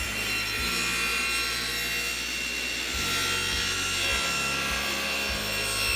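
Table saw running steadily as its blade is raised up through a plywood crosscut sled, sawing its own kerf through the sled.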